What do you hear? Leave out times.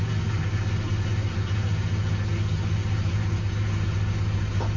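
Van engine being started.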